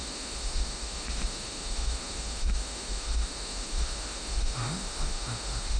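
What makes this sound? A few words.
footsteps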